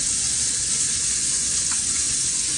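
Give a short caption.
Kitchen faucet running into a stainless steel sink as hands are rinsed under the stream.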